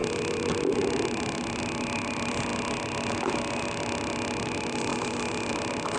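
Handfuls of potting mix being scooped and dropped into a flower pot: a soft thud about a second in, a sharp click midway, and a rustling patter near the end, over a steady hiss.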